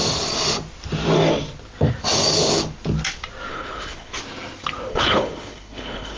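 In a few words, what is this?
sharpening stone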